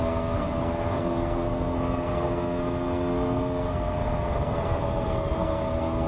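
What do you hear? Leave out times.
Aprilia Tuono V4R's V4 engine running at steady highway speed, heard from on the bike with wind rush.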